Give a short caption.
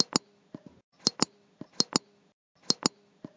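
Computer mouse button clicking.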